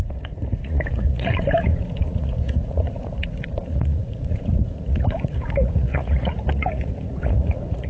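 Muffled underwater sound picked up by a submerged camera: low rumbling and knocking from water movement and handling, with scattered sharp clicks and a few short bubbly gurgles.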